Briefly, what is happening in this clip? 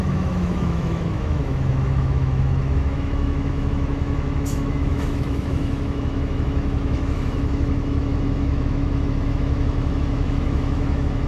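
Alexander Dennis Enviro200 MMC single-deck bus heard from inside the passenger saloon while under way: a steady engine and drivetrain drone with road noise.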